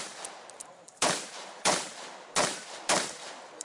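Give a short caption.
AR-15-style semi-automatic rifle firing in pairs: eight shots in four double taps.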